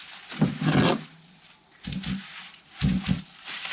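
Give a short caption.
Plastic bubble wrap crinkling and rustling as it is pulled off its roll and wrapped around a wooden tray, with several short dull thuds of handling on the table.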